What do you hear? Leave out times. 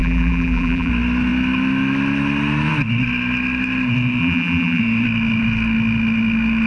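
YCF 125cc four-stroke pit bike's single-cylinder engine heard from on board at full racing pace.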